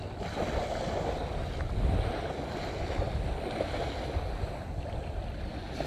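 Small waves lapping at a sandy shore, with wind buffeting the microphone in a steady low rumble.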